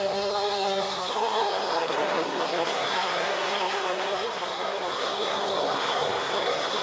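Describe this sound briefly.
Multirotor drone's electric motors and propellers buzzing steadily right beside the microphone as the drone hovers and manoeuvres.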